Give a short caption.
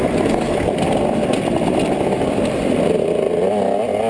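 Dirt bike engine revving up and down hard and continuously while riding a rough trail, with the engines of other dirt bikes close ahead revving as well.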